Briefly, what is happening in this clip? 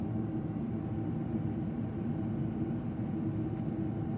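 Steady cabin noise of a Boeing 777-300ER climbing at climb thrust: the rush of air over the fuselage and the hum of its GE90 engines, with a few faint steady tones running through it.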